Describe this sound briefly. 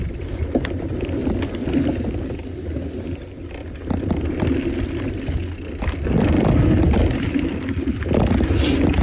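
Mountain bike riding fast down a dirt trail: tyres rolling over dirt and the bike rattling over bumps, with wind rushing on the microphone and louder stretches where the trail gets rough.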